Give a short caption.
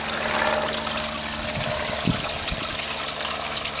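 Two stainless-steel spillway waterfalls pouring steadily into a koi pond, a continuous splashing trickle.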